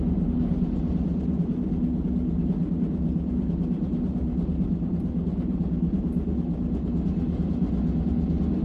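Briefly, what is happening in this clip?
Kansas City Southern de México diesel locomotive under way, heard from inside its cab: a steady, loud, low drone of the engine and wheels on the rails, with scattered light clicks and rattles.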